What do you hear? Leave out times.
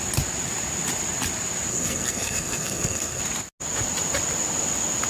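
Insects chirring in a steady high drone.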